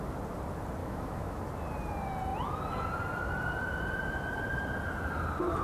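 An emergency-vehicle siren wailing over a steady city rumble: its pitch dips, jumps up sharply about two and a half seconds in, holds, then slowly falls away. A low steady tone joins near the end.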